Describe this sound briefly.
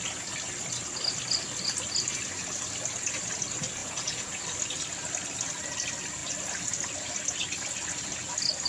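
Steady trickling water, the nutrient solution flowing through a hydroponic pipe system.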